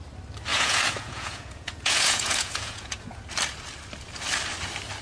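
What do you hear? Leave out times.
Bare feet crunching through dry leaves and twigs, about half a dozen uneven steps.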